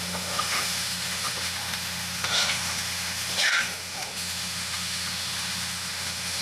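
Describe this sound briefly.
Diced boiled potatoes with cumin seeds sizzling steadily in oil on an iron tawa as they fry to a crisp brown.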